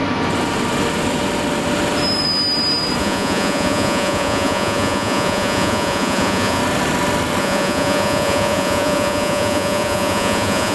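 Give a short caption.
Class 87 electric locomotive 87002 moving slowly past at close range: a loud, steady running noise from its motors and cooling fans, with two steady held tones through it.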